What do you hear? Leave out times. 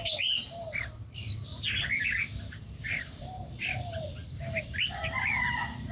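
Caged birds calling: red-whiskered bulbuls giving short chirpy calls over a run of repeated lower cooing notes from doves, with wings flapping now and then.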